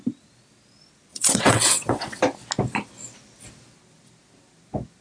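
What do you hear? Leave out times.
Computer keyboard and mouse clicks: two light clicks.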